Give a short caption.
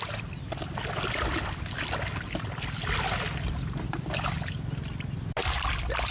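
Shallow muddy water splashing and sloshing as a person wades through it and works his hands in it, in irregular bursts with sharp splashy clicks.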